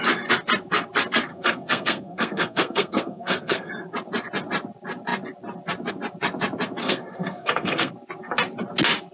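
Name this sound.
paintbrush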